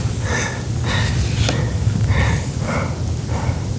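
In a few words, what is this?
disc throw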